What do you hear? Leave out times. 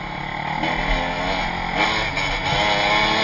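Dirt bike engine on the move, its pitch climbing and dropping again and again as the throttle is opened and closed through the gears, over steady rumbling wind and ride noise.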